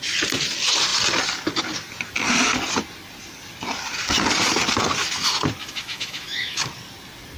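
Paper leaflets and card inserts rustling and scraping as they are handled and shuffled, in several short bursts.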